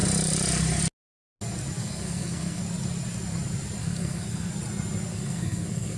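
Steady low engine hum, like a vehicle motor running, broken by a half-second dropout to silence about a second in. After the dropout a faint, steady high whine runs over it.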